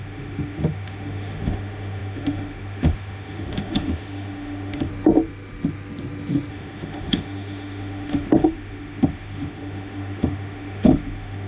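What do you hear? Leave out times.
Ratchet with a 9 mm socket clicking now and then, with a few sharp metal knocks, as a hot 3D-printer nozzle is unscrewed from its heater block. A steady low hum runs underneath.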